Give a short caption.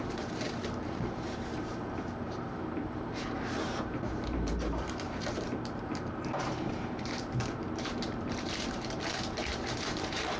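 Handling of a Gold Standard football card box and its gold foil pack: scattered clicks and taps.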